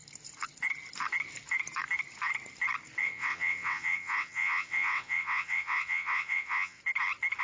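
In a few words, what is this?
frog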